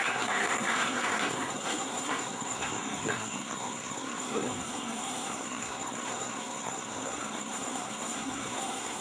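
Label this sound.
applause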